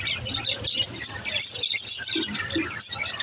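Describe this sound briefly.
Several budgerigars chattering and warbling without pause, many short high chirps overlapping.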